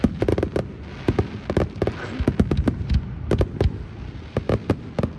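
Aerial firework shells bursting in quick succession, several sharp bangs a second at uneven intervals, with a crackling hiss about two seconds in.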